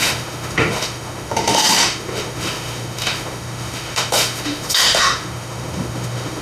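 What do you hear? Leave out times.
Kitchenware and utensils clinking and clattering in scattered knocks and short runs.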